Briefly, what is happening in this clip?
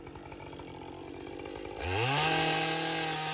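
Husqvarna two-stroke chainsaw cutting into a wooden carving.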